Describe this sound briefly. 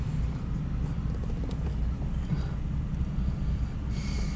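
Steady low engine rumble heard from inside a car cabin.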